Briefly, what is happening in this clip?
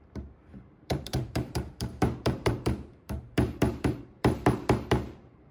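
A soft-faced mallet tapping wooden pieces into place on a square IKEA LACK table leg. It comes in several bursts of quick blows, with pauses between them.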